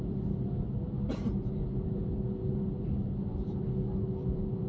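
Boeing 737 airliner cabin noise while taxiing: the jet engines run at low power as a steady low rumble with a steady hum over it. One sharp click about a second in.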